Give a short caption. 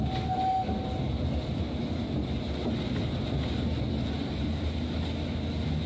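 Diesel engine and wheels of the Botchan Ressha replica steam tram, a steady low rumble as it runs along street track.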